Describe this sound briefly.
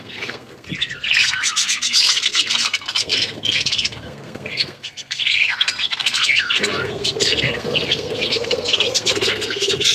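A group of budgerigars chattering and chirping in busy bursts.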